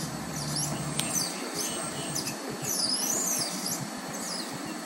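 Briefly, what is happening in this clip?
Electric servo actuators of a Model 710-3-500 three-axis motion base whining faintly as the platform moves, the whine sliding up and down in pitch over and over as the actuators speed up and slow down.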